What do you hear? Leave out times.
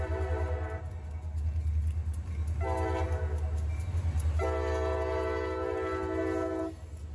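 Air horn on the lead of two CSX SD40-2 diesel locomotives sounding a chord in three blasts, long, short and long, as the train approaches, over a steady low rumble.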